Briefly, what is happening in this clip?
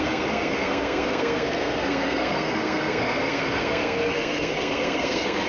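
Steady mechanical running noise of radio-controlled model trucks driving on an indoor track, mixed with the general din of a large hall.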